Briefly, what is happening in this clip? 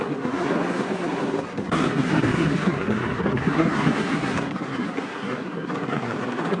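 Burning brush crackling and popping in a wildfire, a steady dense crackle over a rush of wind on the microphone.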